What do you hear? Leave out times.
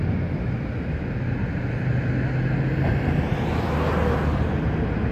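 Steady urban traffic rumble with a low hum.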